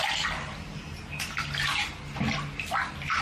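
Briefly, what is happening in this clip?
Water splashing and sloshing in a plastic basin as hands wash a baby monkey, dipping it and scooping water over its fur. The splashes come irregularly, with a couple of brief lulls.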